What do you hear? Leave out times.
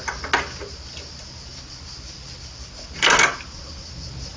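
Light clicks and knocks of metal parts being handled on an Optimum D180 x 300 bench lathe's headstock. A sharp metallic clink.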